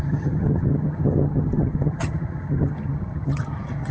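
Wind buffeting the camera microphone in a low, uneven rumble, with a few faint footsteps on wooden steps.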